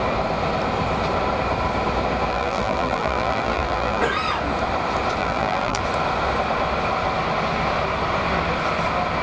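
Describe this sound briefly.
Electric tram running at speed, heard from just behind the driver's cab: a steady rumble of wheels on rail under a hum from the traction drive.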